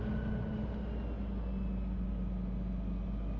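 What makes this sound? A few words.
forklift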